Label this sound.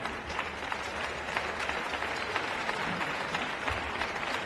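crowd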